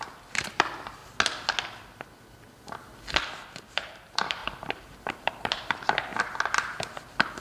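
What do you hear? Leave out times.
The silver busbar strip on a plastic-laminated carbon heating film being scratched by hand, with irregular scraping strokes, sharp clicks and taps, and the crinkle of the thin plastic film being handled.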